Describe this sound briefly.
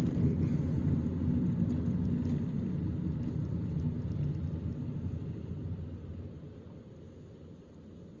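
Road and engine noise inside a moving car's cabin.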